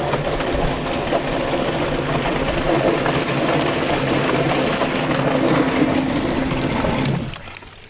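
Yardbird chicken plucker running with a scalded Cornish Cross chicken inside: a steady motor hum under the wash of hose water spraying into the spinning drum as the rubber fingers strip the feathers. The machine stops suddenly near the end.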